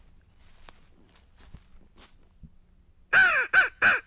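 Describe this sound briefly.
Crow call blown by mouth as a turkey-hunting locator call.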